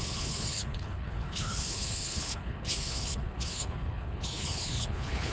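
Aerosol spray-paint can hissing in five short bursts, each under a second, with short gaps between them, over a steady low rumble.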